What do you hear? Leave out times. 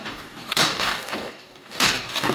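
Thin mortar being thrown on by hand as spatterdash: a trowel scooping from a bucket and flicking mortar onto a brick wall, over and over.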